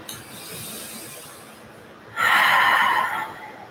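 A person taking a slow deep breath during a guided breathing exercise: a faint inhale, then a louder, airy exhale that starts a little past halfway and lasts about a second.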